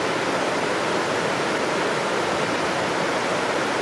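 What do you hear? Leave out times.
A creek in flood after heavy rain, its fast, turbulent brown water rushing and churning past concrete bridge piers in a steady rush of noise.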